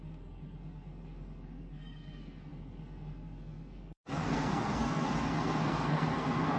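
Steady vehicle road noise and engine hum while driving, with a faint brief higher tone about two seconds in. The sound drops out suddenly for a moment about halfway, then comes back louder.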